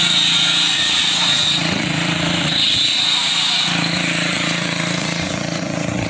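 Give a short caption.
Angle grinder cutting a corrugated Tufdeck steel deck sheet.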